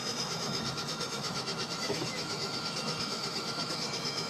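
Steady road and engine noise heard inside the cabin of a car cruising on a highway, with a quick, even pulsing.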